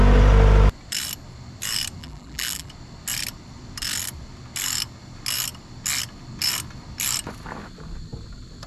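An engine running steadily cuts off abruptly about a second in. It is followed by a hand ratchet wrench clicking in short bursts, about eleven return strokes roughly every 0.6 s, as a fastener is worked on the track loader.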